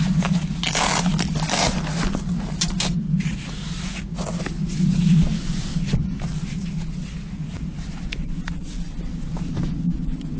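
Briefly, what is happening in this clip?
A fabric-covered folding solar panel being unfolded and laid out on a glass table.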